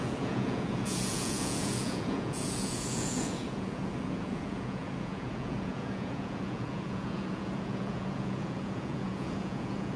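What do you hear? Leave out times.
Vintage R33/R36 subway cars running along the track.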